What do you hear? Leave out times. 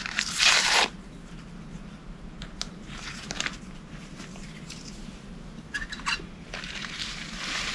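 Close rustling and crinkling of something being handled, with scattered clicks, in two stretches.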